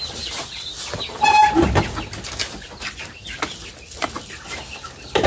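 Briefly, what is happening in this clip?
Quail in a wire cage chirping faintly.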